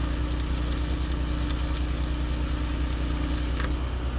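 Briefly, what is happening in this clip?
An engine-driven welder runs steadily.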